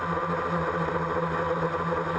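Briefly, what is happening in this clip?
Motors and propellers of the drone carrying the camera, running steadily in flight.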